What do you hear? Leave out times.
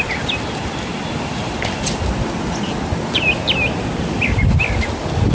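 Small birds chirping and calling intermittently in short, high chirps, over a faint steady outdoor background.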